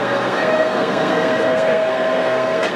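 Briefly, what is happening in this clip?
Electric leaf blower-vacuum motor, working as the suction unit of a homemade cyclone dust extractor, running at full speed with a steady high whine.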